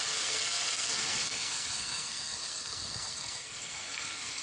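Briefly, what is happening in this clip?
Sliced onions frying in hot oil in a wok: a steady sizzle with scattered crackles that gradually grows quieter.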